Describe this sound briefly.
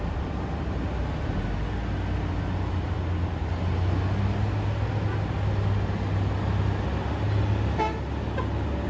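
Heavy trucks' diesel engines running at low speed in a steady low hum.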